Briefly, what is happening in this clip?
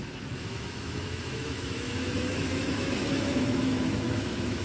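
Koleje Mazowieckie EN57AKM electric multiple unit pulling out and accelerating past.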